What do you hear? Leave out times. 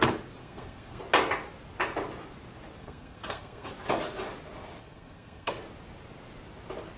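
Hydraulic hoses and metal fittings being handled and fitted by hand: irregular light clicks, clinks and short scrapes.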